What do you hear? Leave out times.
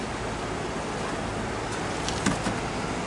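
Steady road-traffic noise from vehicles passing nearby.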